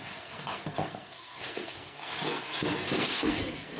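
Cardboard box and foam packing sheet rustling and scraping, with a few light knocks, as a motorcycle silencer is pulled out of its packaging. The rustling is loudest about two and a half seconds in.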